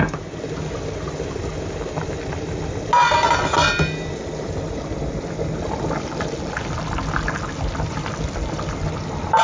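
Glass pan lids and a small glass bowl clinking against cookware: two sharp clinks about a third of the way in, two more near the end, and a last one that rings on. Under them, a low steady bubbling of food simmering in the covered pan.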